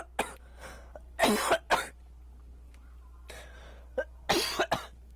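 A man coughing in three bouts: at the start, about one and a half seconds in, and near the end.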